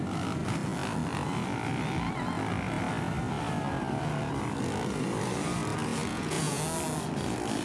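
A pack of motocross dirt bikes running together under hard throttle, their engines revving up and down in pitch as they pull away and ride through mud.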